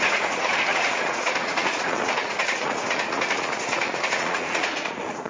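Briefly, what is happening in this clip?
An Indian Railways WDP3A diesel locomotive passes close by on the next track.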